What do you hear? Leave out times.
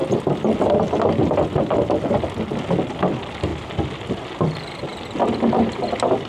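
Bicycle riding noise: a dense, irregular crackle of small knocks and rattles over a rumble, swelling and easing in stretches.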